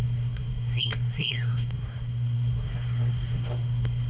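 Two short, high, squeaky chirps about a second in, each rising then falling in pitch, over a steady low hum.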